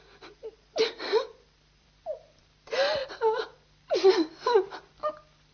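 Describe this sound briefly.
A woman wailing and whimpering in distress: several short sobbing cries with wavering pitch.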